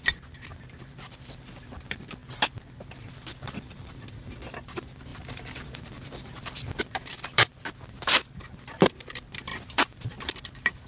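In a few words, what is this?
hand tools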